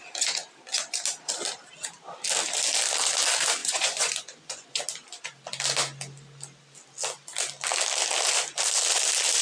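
Clear polypropylene packaging bag crinkling and rustling as hands press and smooth it. The rustling comes in two longer spells, about two and a half seconds in and again near the end, with scattered small crackles between.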